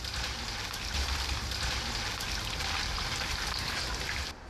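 Food sizzling and crackling as it fries in hot oil, a dense steady crackle that cuts off about four and a half seconds in.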